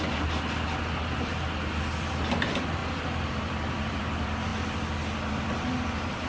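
Hyundai crawler excavator's diesel engine running steadily under hydraulic load as its forestry grapple swings a bundle of logs, with a couple of sharp knocks near the start and about two and a half seconds in.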